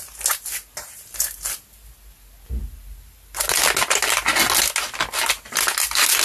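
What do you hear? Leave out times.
Loud crinkling and rustling of a glossy plastic pouch of Iclay air-dry clay as a hand reaches into it, in two long stretches. Before and after, softer sticky clicks of slime being kneaded and pressed.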